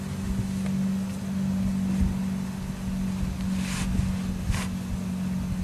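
A steady low hum under irregular low rumbling, with two brief hissy scrapes about four and five seconds in.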